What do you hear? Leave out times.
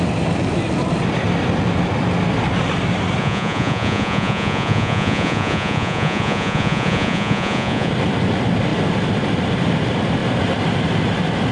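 Steady driving noise inside a moving car.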